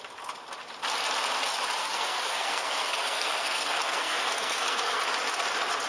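Bing tinplate clockwork locomotive running on O-gauge track, its spring-driven gearing and wheels making a dense, steady rattling whirr. The sound cuts in suddenly about half a second in.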